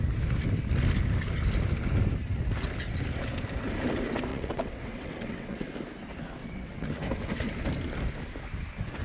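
Riding noise of a mountain bike on a dirt singletrack: wind buffeting the camera microphone, tyres on dirt and the bike rattling over bumps. It eases off for a couple of seconds about halfway, then picks up again.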